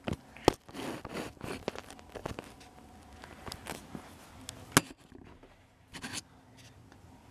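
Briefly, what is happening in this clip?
Handling noise as a camera and airsoft gear are moved about and set down on a carpeted floor.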